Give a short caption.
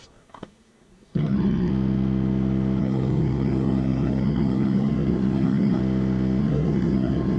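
Splashing and small knocks at the side of an inflatable boat.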